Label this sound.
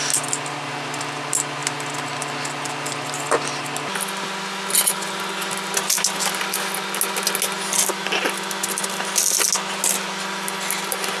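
plastic parts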